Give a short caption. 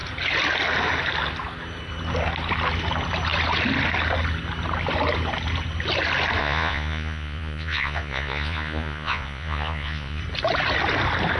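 Kayak paddle strokes in calm water.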